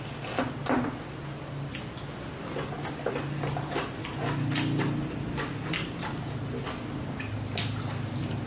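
Close-miked eating sounds: shell and meat of a cooked lobster claw picked apart by hand while the eater chews, giving a run of small irregular clicks and crackles, loudest about half a second in.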